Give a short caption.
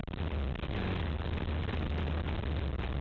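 Dirt bike engine revving, its pitch rising and falling continuously as the bike is ridden.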